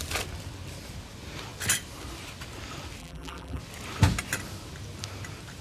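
Handling sounds as cubed raw beef is tipped and pushed from a foam tray into a small stainless steel pot: a few scattered knocks and clicks, the loudest a dull thump about four seconds in.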